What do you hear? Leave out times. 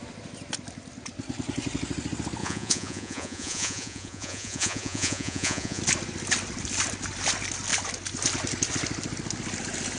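A small engine chugging steadily with a fast, even pulse.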